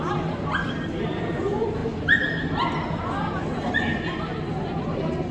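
A corgi barking in short, high-pitched yips, about five of them with the loudest about halfway through, while it runs an agility course. Steady chatter echoes in the large hall behind it.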